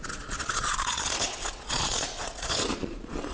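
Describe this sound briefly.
Close-miked crunching and chewing of crisp Balaji snacks, with a dense run of crisp bites and crunches.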